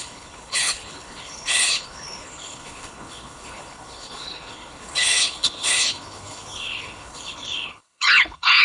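Eastern gray squirrel calling: short, harsh barks at irregular intervals over faint outdoor background. Near the end a louder run of quick calls from a different animal begins.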